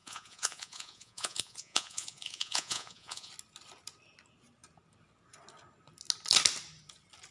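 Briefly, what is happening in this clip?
Plastic wrapping being peeled off a L.O.L. Surprise Lils toy ball, crackling and crinkling in quick short snaps.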